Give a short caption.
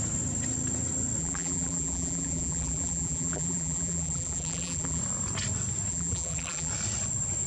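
Insects droning in one steady high-pitched tone over a steady low rumble.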